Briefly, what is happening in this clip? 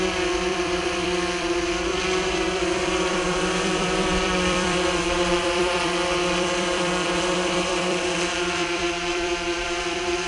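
DJI Phantom 3 quadcopter hovering, its four propellers giving a steady, high buzzing hum.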